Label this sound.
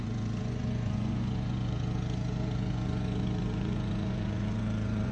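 lawn mower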